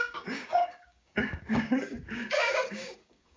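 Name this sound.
child laughter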